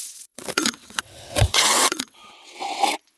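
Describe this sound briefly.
Short handling sounds of a smoothie being made in a Nutribullet blender cup.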